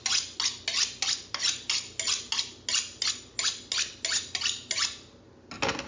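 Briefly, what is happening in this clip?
Kitchen knife being honed on a honing steel.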